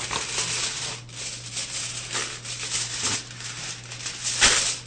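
Sheet of aluminium foil being pulled out and handled, a continuous crinkling rustle with a louder crackle near the end.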